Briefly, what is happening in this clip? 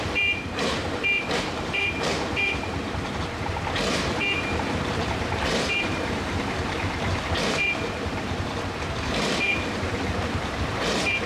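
Old stationary engine mounted on a truck bed, running and firing with sharp exhaust bangs.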